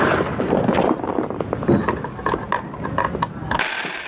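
Handling and fitting the plastic and metal parts of a grinder chainsaw attachment: a run of small irregular clicks, taps and rattles, with a short rasping scrape near the end.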